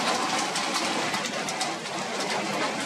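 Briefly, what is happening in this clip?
Heavy rain falling steadily, a dense patter of drops.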